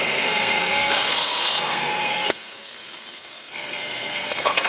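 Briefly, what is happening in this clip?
Automatic brake lining drilling machine boring holes through a curved brake lining.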